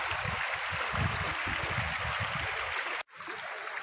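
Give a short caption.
Shallow stream running steadily over rocks.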